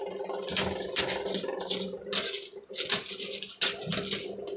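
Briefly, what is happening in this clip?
Irregular light clicks and rattles of LED backlight strips and wire being handled against a TV's metal back frame, over a steady hum.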